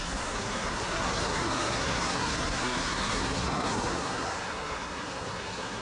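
Ocean swell breaking and washing against a rock ledge, with wind buffeting the microphone; the surf swells up about one and a half seconds in and eases after four. A brief click sounds just after the start.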